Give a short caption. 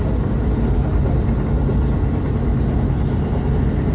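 A train running steadily, heard from inside its front cab: a continuous low drone with rumble from the wheels on the rails.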